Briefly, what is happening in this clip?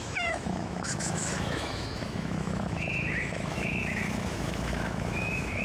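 A kitten purring as it is stroked, a low hum coming in on-and-off stretches. A few short high chirps sound over it.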